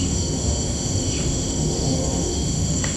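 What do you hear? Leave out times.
Steady chorus of crickets chirping, a high continuous buzz with a fast pulsing texture, over a low background rumble. A few short high chirps from another source come and go.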